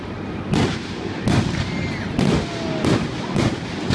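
Fireworks display: aerial shells bursting overhead, about six sharp bangs at uneven intervals of half a second to a second, each trailing off briefly.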